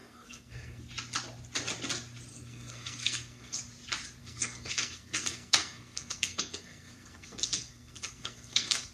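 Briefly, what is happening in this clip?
Small irregular clicks and rustles of a loop resistance band being pulled up over the legs and rolling on itself.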